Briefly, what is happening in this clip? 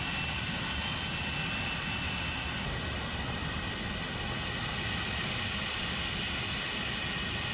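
Boeing 737 jet engines (CFM56 turbofans) running at low power as the airliner taxis: a steady rumble with a high whine on top.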